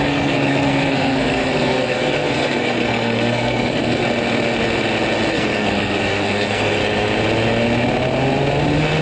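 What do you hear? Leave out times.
Rotax two-stroke kart engine at racing speed, heard from the driver's seat.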